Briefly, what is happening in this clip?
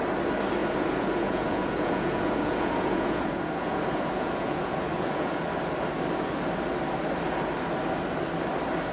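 Marwin Max E Mill CNC horizontal milling machine running under power.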